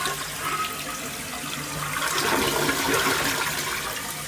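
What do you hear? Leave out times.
Two-piece toilet flushing: water rushing out of the tank into the bowl and swirling down.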